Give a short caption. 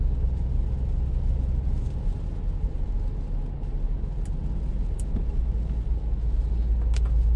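A car driving on a wet town street, heard from inside the cabin: a steady low road and engine rumble that swells and eases slightly.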